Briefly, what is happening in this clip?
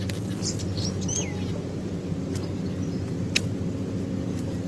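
A steady low motor hum, like an engine running nearby.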